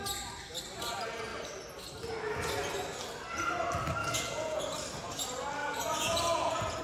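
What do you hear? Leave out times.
Basketball game sounds in a large echoing gym.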